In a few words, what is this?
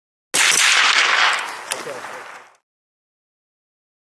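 rifle shot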